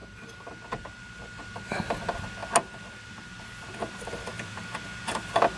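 Soft rubbing and a few small plastic clicks as the Camaro's trunk-light housing, with its new LED bulb and wiring harness, is pushed back into the trunk trim. A faint steady high tone runs underneath.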